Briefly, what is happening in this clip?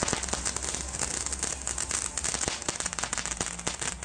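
Feistel 'Star Kids' Category 1 crackling fountain burning. It starts with a sudden loud hiss of sparks.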